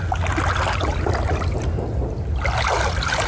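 Creek water sloshing and dripping around a wader's hands as he reaches under the surface. A little past two seconds in, it turns to a louder stream of water pouring and splashing off a large mastodon tooth lifted out of the creek.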